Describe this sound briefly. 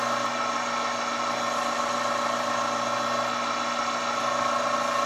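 Chef's Choice Diamond Hone 100 electric knife sharpener running with a steady motor hum and whine while a dull knife blade is drawn through its diamond-abrasive sharpening stage.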